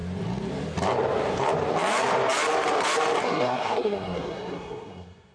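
A car engine revving hard, jumping louder about a second in, then its pitch falling as it fades away.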